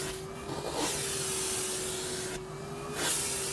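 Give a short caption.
Vacuum cleaner running with a steady hum whose pitch dips and recovers as its nozzle is drawn along a cat's fur.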